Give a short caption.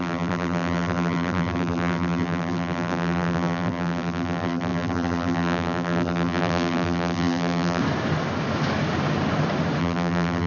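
Tugboat diesel engines droning steadily under way, a low even hum with rushing water and wind noise over it.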